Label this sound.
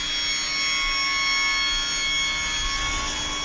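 table saw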